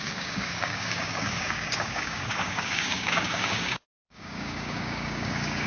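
A small pickup truck driving slowly over a rough, waterlogged dirt road, getting louder as it nears, its tyres crackling over wet ground. After a brief cut, a motor scooter's engine approaches with a steady hum.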